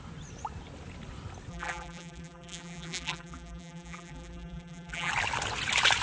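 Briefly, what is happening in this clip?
Hands scooping wet mud and sloshing through shallow muddy water, with three longer bouts of splashing and smaller splashes and slaps of mud between them.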